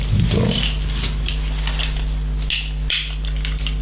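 Plastic LEGO bricks clicking as pieces are handled and pressed together, with a few faint clicks and then two sharp clicks close together near the end.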